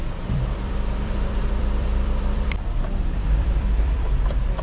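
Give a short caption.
Suzuki Jimny driving on a rough off-road trail: the engine runs steadily under a deep rumble.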